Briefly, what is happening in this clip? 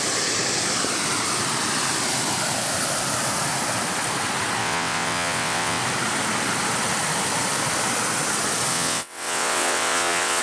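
Shallow rocky stream running over small cascades: a steady rush of water.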